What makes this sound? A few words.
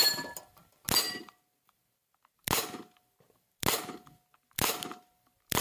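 gunshot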